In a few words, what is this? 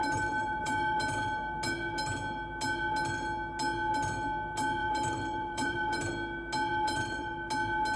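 crossing bell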